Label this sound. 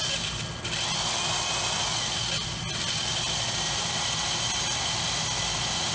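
drill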